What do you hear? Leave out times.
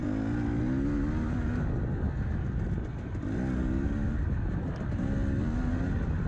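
Dirt bike engine revving repeatedly under hard riding.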